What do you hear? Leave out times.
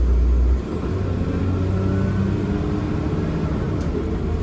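Cummins ISCe 8.3-litre diesel engine and ZF Ecomat automatic gearbox of a Transbus ALX400 Trident double-decker bus running under way, heard inside the upper-deck cabin. The engine note rises and falls.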